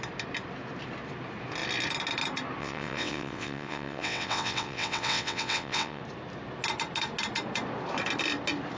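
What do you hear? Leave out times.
Ratchet clicking in several runs of rapid clicks as a strap wrench snugs down a spin-on air dryer filter cartridge.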